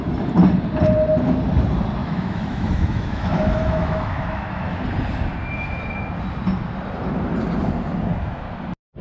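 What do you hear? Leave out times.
A vintage M-Line streetcar rumbling along its rails, with a few brief high tones over the rolling noise.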